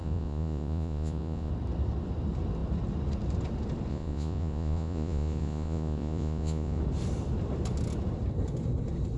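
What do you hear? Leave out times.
Inside a moving car on a snow-covered street: a steady low rumble of engine and tyres, with a few faint light ticks.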